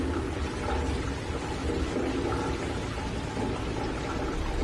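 Steady heavy rain with water pouring and running into a street storm drain.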